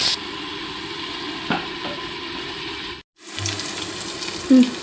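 Sliced onions sizzling in hot oil in an aluminium pot as they are sautéed until soft and browned. The loud sizzle drops abruptly to a quieter steady sizzle about a third of a second in, and the sound cuts out briefly about three seconds in.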